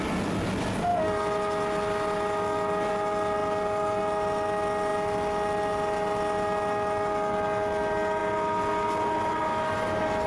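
Alco WDM3D diesel locomotive's air horn, heard from inside the cab, sounding one long continuous blast of several tones together, starting about half a second in and held steady, over the rumble of the engine and wheels at speed.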